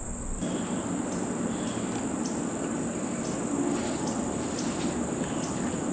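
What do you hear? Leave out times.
Steady, high-pitched chorus of crickets and other insects.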